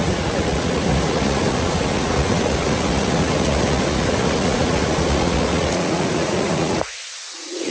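Swollen river rushing through white-water rapids: a loud, steady roar of water. About seven seconds in, a single click, then the low part of the roar drops out for under a second before it returns.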